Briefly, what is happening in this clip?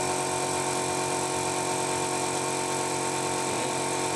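Steady machine hum, a constant drone holding several fixed pitches without change.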